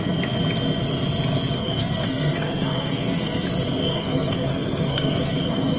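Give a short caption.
Forest insects shrilling steadily on several high pitches.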